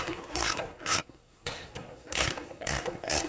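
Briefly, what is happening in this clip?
Hand ratchet clicking on a motorcycle's rear shock mounting bolts, in several runs of quick clicks.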